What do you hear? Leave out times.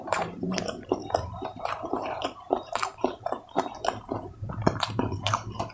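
Close-miked chewing of a mouthful of fried rice eaten by hand.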